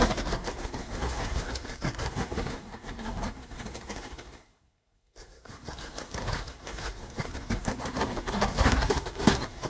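Rapid, irregular clicking and pattering. The sound cuts out completely for under a second just past the middle, then the clicking resumes.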